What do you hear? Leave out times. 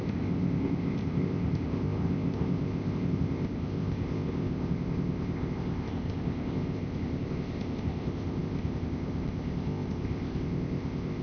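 Steady cabin noise of a Boeing 737-800 on final approach with its flaps extended: the CFM56-7B engines and the airflow, heard from a window seat over the wing. A faint steady whine runs over the low rumble.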